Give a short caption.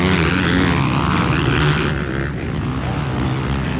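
Several motocross dirt bikes racing on the track, their engines revving up and down as the riders shift and throttle through the course.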